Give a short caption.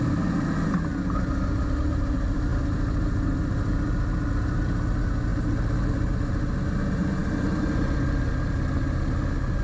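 Kawasaki VN2000 motorcycle's big V-twin engine running steadily while riding.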